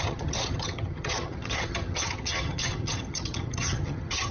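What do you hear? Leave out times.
Hand ratchet wrench clicking in quick runs of strokes as it backs out the 10 mm SRV actuator bolts on an intake manifold.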